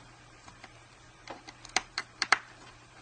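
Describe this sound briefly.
Small, sharp clicks and taps of fingers and parts on an opened iPhone 5 as pieces are pressed and snapped into place, irregularly spaced.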